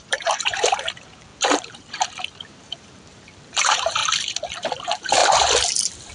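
Water splashing and trickling in several short bursts as a wet drift gillnet is hauled in over the boat.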